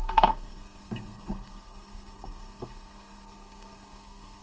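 Steady low electrical hum. A short noise comes about half a second in, the loudest moment, followed by a few faint ticks over the next couple of seconds.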